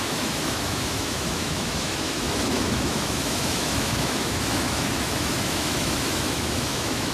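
Ocean waves breaking and washing over rocks: a steady rush of surf that swells slightly about two and a half seconds in.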